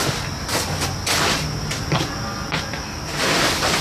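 Plastic tarp rustling and crinkling in irregular bursts as it is pulled and gathered up, with a sharp click about two-thirds of the way through.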